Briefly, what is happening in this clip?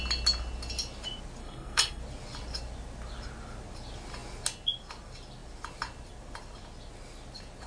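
Scattered light metallic clicks and clinks from a Stihl MS 290 chainsaw's cylinder and piston being handled and fitted together during reassembly.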